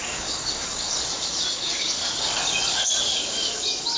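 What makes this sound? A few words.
birds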